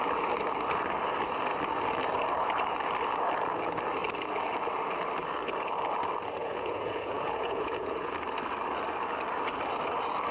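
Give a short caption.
Model train running on its track, heard from on board one of the coaches.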